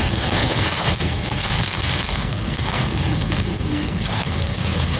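Wheat bran pouring out of a woven plastic sack onto a heap of feed, a steady hiss with the sack rustling as it is shaken and tipped.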